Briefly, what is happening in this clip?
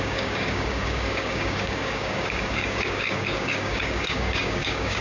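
A raw 3D-printed plastic nut being screwed by hand onto a printed threaded bolt.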